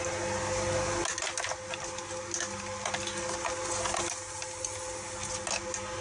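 Plastic case halves of an MF47 analogue multimeter knocking and clicking together as the back cover is pushed and worked by hand. There are a dozen or so short, sharp clicks at irregular intervals, and the cover is not yet seating.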